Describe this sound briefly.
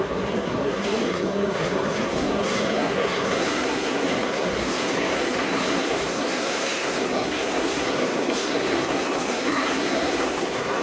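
An R62A subway train entering an underground station: steady rolling rumble of the cars, with wheels clicking over rail joints and squealing on the rails.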